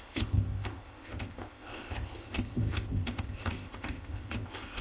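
Lathe cross-slide being wound back by hand after it was run off the end of its feed-screw thread: a run of irregular metal clicks and ticks over a low rumble as the screw is worked back into its nut.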